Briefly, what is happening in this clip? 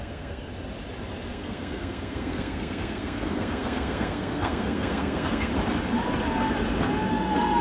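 Passenger train behind an electric locomotive rolling past over station pointwork, growing steadily louder as it nears, with wheels clattering over rail joints and switches.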